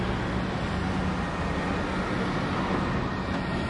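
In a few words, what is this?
siren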